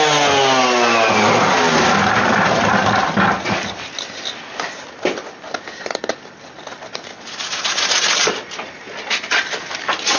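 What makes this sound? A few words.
sander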